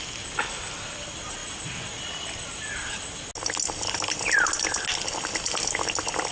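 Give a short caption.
Egg-filled moghlai paratha frying in hot oil in a metal kadai. The oil sizzles as the paratha goes in.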